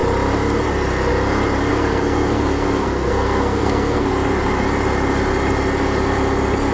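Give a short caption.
ATV engine running steadily while riding, its pitch shifting only slightly.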